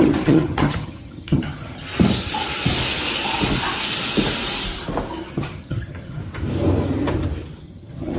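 Several knocks and clunks, with a steady hiss lasting about three seconds from about one and a half seconds in.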